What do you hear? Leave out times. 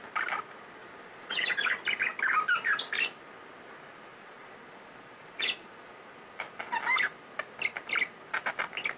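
Grey budgerigar chattering and chirping in short bursts separated by brief pauses, with a few sharp clicks mixed in.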